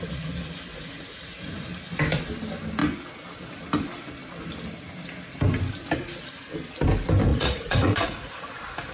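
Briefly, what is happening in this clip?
Tap water running steadily onto pomegranate seeds in a stainless steel colander in the sink while hands stir the seeds to rinse off the pulp.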